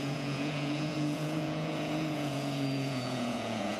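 Diesel pulling truck's engine at full throttle, dragging a weight-transfer sled, running at high rpm with a thin high whistle above it. About three seconds in, its pitch starts to fall as the engine is pulled down under the sled's load.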